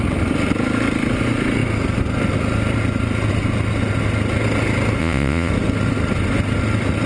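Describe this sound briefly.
KTM 690 SMC's single-cylinder four-stroke engine running steadily as the bike rides a dirt trail.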